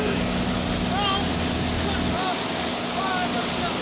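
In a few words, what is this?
airplane engine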